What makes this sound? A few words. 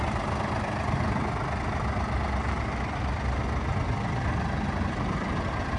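truck engine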